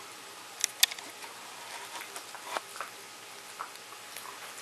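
Beagle mouthing and nibbling a Dentastix dental chew: faint, scattered clicks and small taps, the sharpest about a second in.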